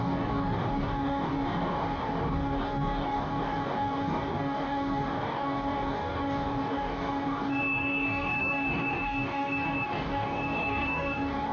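Tram running along its track, heard from inside the car: a steady rumble of wheels on rails under an even electric motor hum. About eight seconds in, a high thin whine comes in and holds for a few seconds before cutting off.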